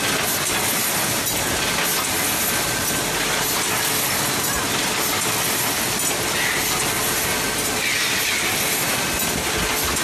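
Fangbang ZD-QFP20 square-bottom paper bag machine running at production speed: a steady mechanical running noise with repeated light clicks and a constant hum. A short hiss comes twice in the later part.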